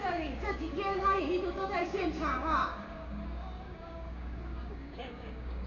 Jinan Rd., Taipei City - protest
Walking through the site in protest, People and students occupied the Legislative Yuan
Binaural recordings
Taipei City, Taiwan, 21 March 2014